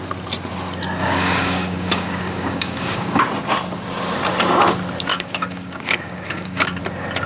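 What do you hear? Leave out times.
Scattered clicks and scraping of metal parts handled by hand as the distributor housing is twisted back and forth in its bore to set the rotor position, over a steady low hum.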